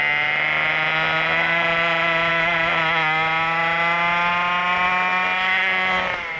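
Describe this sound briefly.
Twin McCulloch 87 cc two-stroke kart engines running at racing speed, repeatedly revving up and dropping off as the throttle is lifted for corners.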